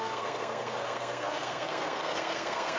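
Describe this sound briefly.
A pack of racing cars passing at full throttle, several engines at once. Their notes climb in pitch, drop back and climb again as the cars accelerate through the gears.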